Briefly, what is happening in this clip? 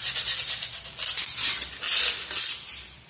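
Utility knife blade cutting and scraping through styrofoam (expanded polystyrene): faint scratchy strokes at irregular intervals as the foam is shaved down to carve a shallow relief.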